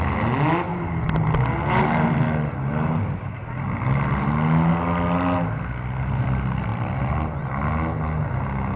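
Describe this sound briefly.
Several demolition derby cars' engines revving, their pitch rising and falling over one another again and again, with a few sharp knocks of cars hitting.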